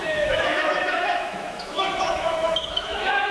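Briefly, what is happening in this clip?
Volleyball rally in a gym: the ball is struck and hits the hardwood floor, with voices over it that are not clear words.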